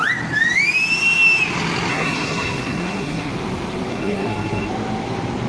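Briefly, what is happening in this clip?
Diesel city buses running and pulling away in street traffic, across several spliced clips.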